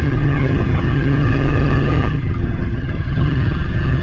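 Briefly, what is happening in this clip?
Off-road vehicle engine running steadily under way, with frequent knocks and clatter from the machine jolting over rough ground.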